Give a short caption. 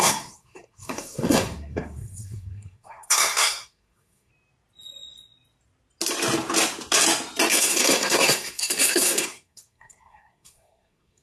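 Cookware and metal utensils clattering and clinking as a pan is handled: scattered knocks.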